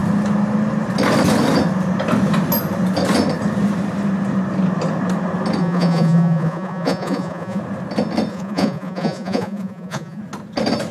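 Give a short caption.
Driver's-cab sound of a Vienna Type E1 tram running along the street.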